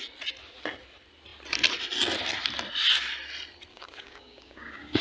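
Cardboard box rustling and scraping as kittens and a hand move about inside it, in two spells of scratchy noise, about two seconds in and again near the end.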